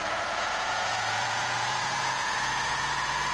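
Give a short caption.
Ford Bronco on a chassis dynamometer with its stock exhaust, running under load in one long pull.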